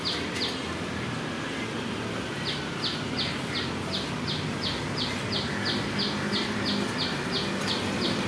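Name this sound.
chirping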